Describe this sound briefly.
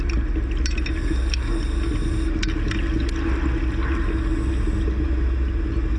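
Underwater recording with a steady low rumble and hum.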